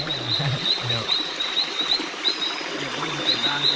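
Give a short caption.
Frogs calling at night.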